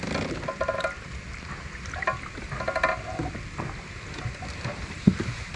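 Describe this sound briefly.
Wind rumbling on the microphone of a kayak-mounted camera on open water.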